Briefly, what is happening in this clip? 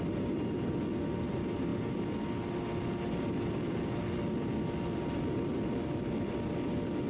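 Model airplane's motor and propeller running steadily in flight, heard from a camera mounted on the plane: a constant drone with a steady tone, mixed with rushing wind.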